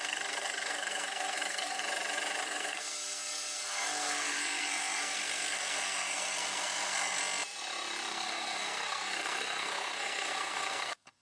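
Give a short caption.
Small milling machine cutting an aluminium block: a steady cutting whine with a few held tones.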